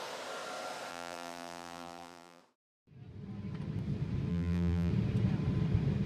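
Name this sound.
airliner cabin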